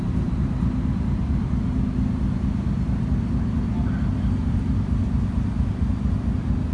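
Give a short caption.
Steady low rumble of ship's engines or machinery running, an even drone with a faint steady hum.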